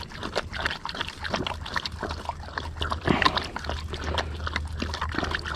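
A tracking dog lapping water from a cupped hand, quick irregular wet laps, while water trickles from a plastic bottle into the hand.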